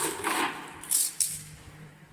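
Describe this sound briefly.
Glass marbles rolling and clattering down a wooden wave-slope marble track.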